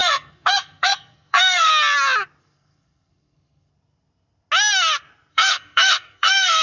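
Mouth-blown crow call sounding caws: a long caw, two short ones and a long caw falling in pitch, then the same series again about two seconds later.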